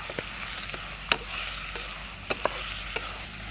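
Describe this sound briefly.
Onions and spices frying in a clay pot over a wood fire, with scattered clicks and knocks of stirring.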